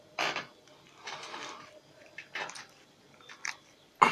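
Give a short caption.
Scattered light clicks and knocks of kitchen prep: cut vegetables and garlic cloves being handled in an earthenware güveç pot.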